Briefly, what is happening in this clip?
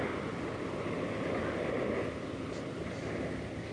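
Small sea waves breaking and washing onto a sandy beach.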